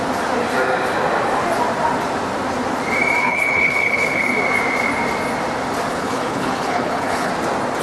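A referee's whistle blows one long steady note for about two seconds, a few seconds in, over a steady hubbub in a large, echoing indoor pool hall. The long whistle is the signal for the swimmers to step up onto the starting blocks.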